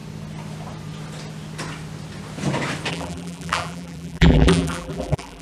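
A low steady hum while the doorbell button is held, then a loud door bang about four and a half seconds in, lasting under a second and ending in a sharp click.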